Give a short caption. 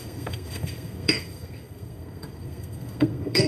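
Small glass bowls being picked up and set down on a counter.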